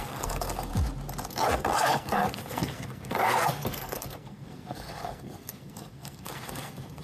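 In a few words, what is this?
zipper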